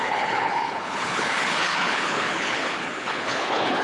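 Ice hockey game sounds in a rink: skates scraping the ice and sticks and puck clattering, with spectators' voices, and a loud burst of noise just before halfway through.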